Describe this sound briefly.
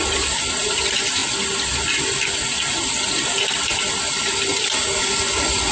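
Thin stainless steel plate pieces clicking and tapping against each other and the metal chuck as they are handled, a dozen or so sharp clicks scattered over a steady hiss.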